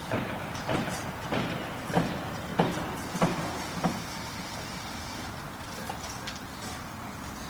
nailgun echo at Adam-Klein-Str., Nürnberg/Muggenhof